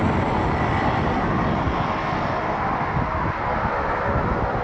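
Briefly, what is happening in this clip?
Boeing 737-800's twin CFM56-7B turbofans running at high thrust as the airliner rolls away down the runway for takeoff.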